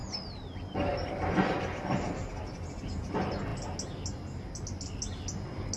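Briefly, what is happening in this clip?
Common starling singing.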